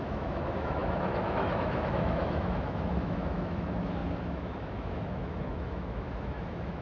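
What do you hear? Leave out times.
City street traffic noise.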